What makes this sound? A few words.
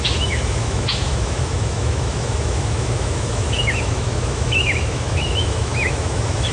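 birds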